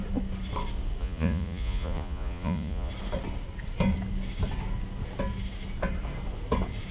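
A steady high-pitched chorus of night insects, with footsteps on the trail landing about every second and a half.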